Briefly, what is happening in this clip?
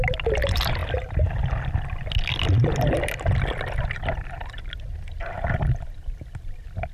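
Muffled underwater water noise.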